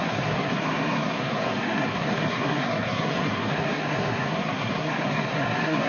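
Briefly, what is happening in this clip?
Yanmar diesel generator engine running at a steady speed, a loud, unchanging drone with a low hum.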